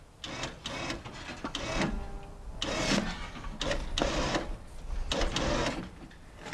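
Hand ratchet being worked in repeated strokes, each stroke a short burst of ratcheting clicks, roughly one every half second to second.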